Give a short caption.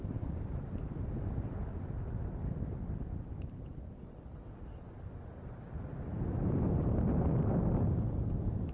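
Wind rushing over the microphone of a camera on a balloon payload string as it swings in flight.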